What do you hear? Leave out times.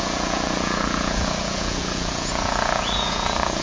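A steady low engine hum, with a few short high chirps from birds.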